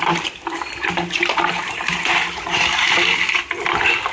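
Wet, mud-laden cast net being handled and dragged over the mud, with scattered squelching and splashy sounds and a sharp knock near the start.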